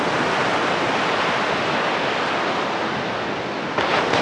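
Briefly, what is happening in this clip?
Ocean surf on a sandy beach.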